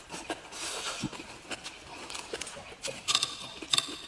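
Close-up eating sounds: a mouthful of rice and pork belly being chewed, with wet lip smacks and soft mouth clicks coming irregularly.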